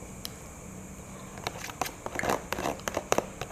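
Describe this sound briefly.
Eating sounds: a metal spoon clicking and scraping against a clear plastic tub of porridge soup as she scoops it, with chewing.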